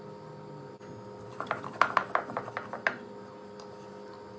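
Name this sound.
rolling pin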